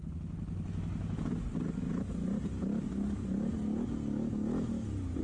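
CFMoto 850 XC ATV's V-twin engine pulling up a rutted dirt climb, its note rising and falling as the throttle is worked.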